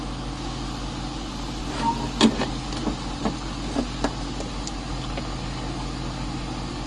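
Steady low machine hum, with a handful of light clicks and taps from about one and a half to four seconds in, as the circuit board is handled and knocked against the metal chassis and tools.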